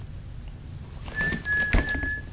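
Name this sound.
whistling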